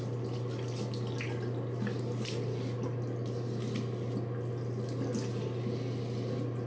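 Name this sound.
water tap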